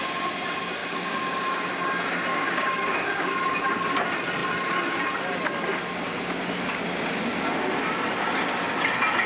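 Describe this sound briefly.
Marion Model 21 electric shovel working the bank: a steady hum under the whine of its electric motors and the grinding of its gears and drums.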